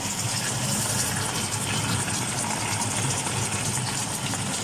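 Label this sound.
sizzling pan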